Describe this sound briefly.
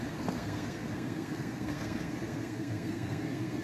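Steady rushing background noise, with a few faint clicks as stones and sticks are handled.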